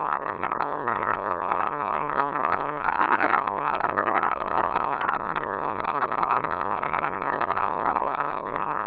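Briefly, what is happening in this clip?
Mountain bike descending a rocky dirt trail, heard from a camera mounted on the bike or rider: a continuous rough rumble and rattle of tyres on loose stones and the bike shaking over the ground.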